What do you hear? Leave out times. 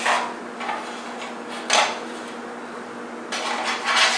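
Under-desk pull-out drawer sliding open and shut, with light knocks and rustling as a drawing glove and stylus are taken out of it. The sounds come as a string of short scrapes and knocks.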